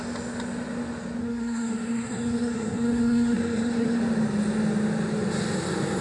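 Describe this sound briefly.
Large tour bus towing an enclosed trailer driving past.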